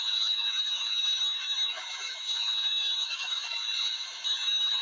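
Sukhoi Su-30MKI's AL-31FP turbofan engines running on the ground, a steady high-pitched whine over a loud even rush.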